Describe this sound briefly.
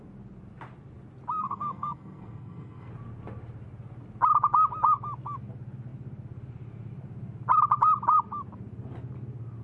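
Zebra dove cooing.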